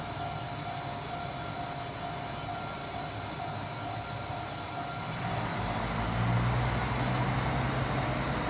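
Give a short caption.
Single-car diesel railcar running as it pulls away along the line, a steady mechanical drone with a thin whine.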